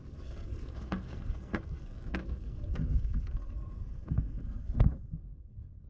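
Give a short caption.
Wind buffeting a pole-mounted action camera's microphone over open water, with water splashing and trickling around a wing-foil board.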